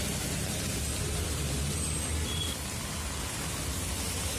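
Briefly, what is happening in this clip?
Heavy rain falling on a wet street, a steady hiss with a deep rumble underneath.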